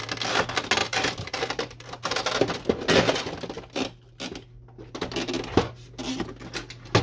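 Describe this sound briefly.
Plastic parts of an inkjet printer's housing clicking, snapping and rattling as they are handled and pried loose.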